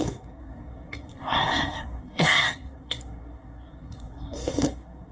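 A man coughing three times while eating ramen broth heavy with chili powder, the sharpest and loudest cough about halfway through; the coughing is set off by the chili.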